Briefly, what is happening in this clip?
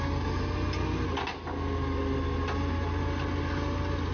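Garbage truck's diesel engine running steadily close by.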